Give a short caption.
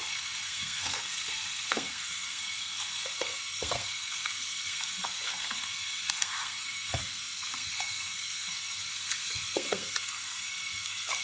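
A steady hiss in the kitchen with scattered clicks and knocks of utensils.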